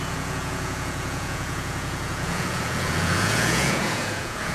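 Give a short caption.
Toyota 1HD-FTE 4.2-litre straight-six turbo-diesel running with no exhaust fitted, so it sounds straight off the manifold.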